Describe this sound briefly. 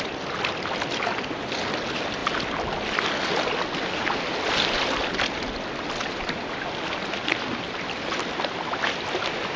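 Sea kayak under way: water splashing and lapping around the hull and paddle.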